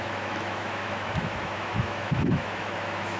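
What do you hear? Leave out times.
Steady hiss of a room fan, with a few soft low bumps as a small plastic bottle's tip is dabbed against the paper page.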